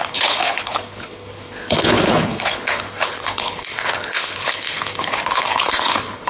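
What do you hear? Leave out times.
A large cooked lobster's shell being cracked and pulled apart by hand: irregular clusters of crackling, snapping and crumpling.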